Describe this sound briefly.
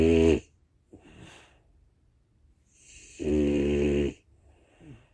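French bulldog snoring in its sleep.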